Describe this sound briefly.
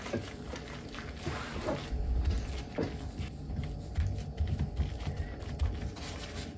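Gloved hands folding a thawed cabbage leaf over minced meat and pressing it flat on a wooden cutting board: soft crinkling and rustling of the leaf.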